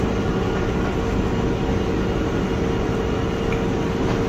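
Steady machine hum and air noise from the excimer laser equipment and the room's air handling, with a constant mid-pitched tone running under it.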